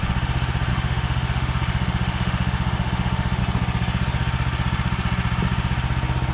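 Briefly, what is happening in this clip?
Wood-Mizer LX25 sawmill's gas engine idling steadily.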